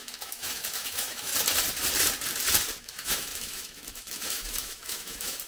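Thin clear plastic bag crinkling and rustling as a model kit sprue is handled and pulled out of it, in many small irregular crackles.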